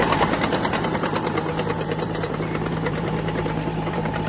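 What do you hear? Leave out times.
Same Krypton 115M tractor's diesel engine running steadily under load as it pulls an eight-disc plough through the soil, with a dense, fast clatter throughout.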